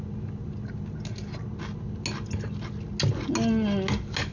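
A utensil stirring chopped salad in a bowl, clicking and clinking sharply against the bowl several times in the second half, over a steady low hum.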